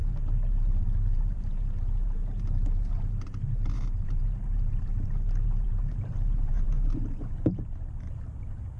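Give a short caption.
Small boat under way on its electric trolling motor.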